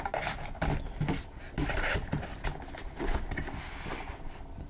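Paper leaflets being slid into a card sleeve and a smartphone's cardboard retail box and tray being handled on a table: light rustling of paper and card, with a few soft knocks as the pieces are set down.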